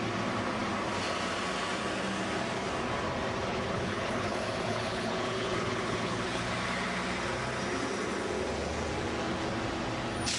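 Street traffic with buses passing close: the diesel engine of a Routemaster double-decker bus hums steadily as it drives by, followed by a Mercedes-Benz Citaro bus. Near the end comes a short, sharp hiss of bus air brakes.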